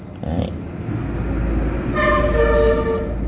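A low rumble that builds up, with a horn sounding for about a second midway, as from a heavy road vehicle passing and honking.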